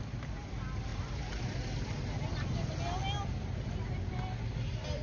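Indistinct voices and chatter of a crowd walking past, over a steady low rumble.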